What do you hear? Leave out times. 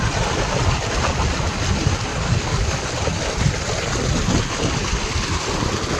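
Irrigation water gushing from a pipe outlet and rushing along an earthen field channel as a steady noise, with wind buffeting the microphone.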